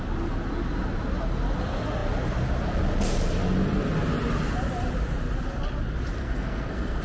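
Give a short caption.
City street sound at a busy intersection: road traffic of cars and trucks passing and idling, with the voices of people waiting nearby.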